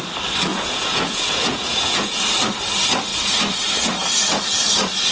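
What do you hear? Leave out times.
BR Standard Class 4MT 2-6-0 steam locomotive No. 76017 starting away with its train.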